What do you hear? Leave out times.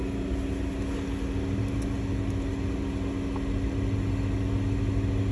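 Jeep Wrangler's engine idling steadily, heard from inside the cab.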